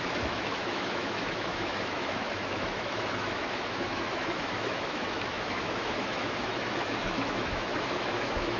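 Creek water rushing steadily down a concrete flume, spilling over a run of rubber flexi-baffles.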